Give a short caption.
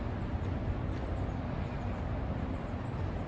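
Steady outdoor background noise with a low rumble, and faint short high chirps scattered throughout.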